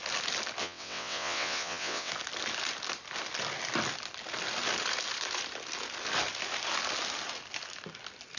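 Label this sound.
plastic bag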